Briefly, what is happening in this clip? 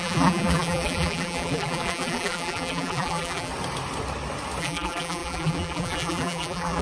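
Roco model electric train running along the track: a steady rush and rumble of small wheels on rails with a low motor hum.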